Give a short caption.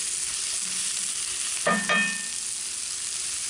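Spinach and diced onion sizzling in butter in a hot cast-iron skillet as the spinach wilts down.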